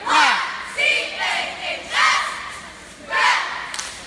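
A cheerleading squad shouting a cheer in unison, one loud call about every second, with the crowd yelling along.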